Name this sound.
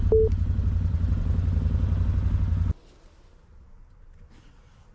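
UTV engine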